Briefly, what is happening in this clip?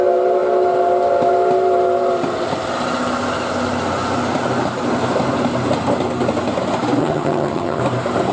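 A locomotive-hauled train of 12-series coaches rolling past, its wheels clicking over the rail joints, the noise growing louder.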